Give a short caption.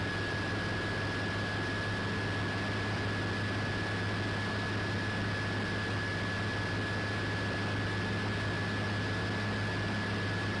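A Sanger boat's inboard engine running loud and steady while the boat cruises.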